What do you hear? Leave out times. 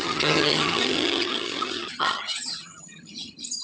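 Metal clinks of a ring spanner on a motorcycle's rear axle and chain-adjuster bolts.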